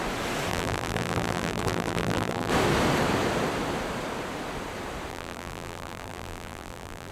On the coast, Sound of the waves
Zoom H6 +Rode NT4
福建省, Mainland - Taiwan Border, 14 October 2014